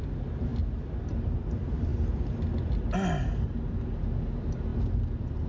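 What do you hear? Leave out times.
Car road noise heard inside the cabin: a steady low rumble and rattling from driving over rough pavement.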